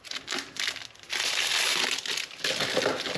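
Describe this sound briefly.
Plastic packaging crinkling and rustling as it is handled, in uneven spells of crackles.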